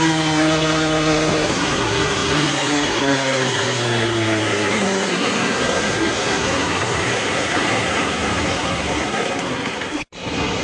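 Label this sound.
motorcycle engine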